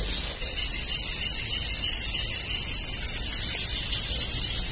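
Chorus of insects in the swamp vegetation: a steady high-pitched shrilling with a fast, even pulse.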